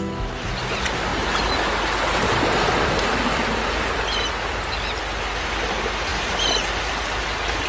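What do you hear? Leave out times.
Surf washing against a rocky lava shoreline: a steady rushing noise.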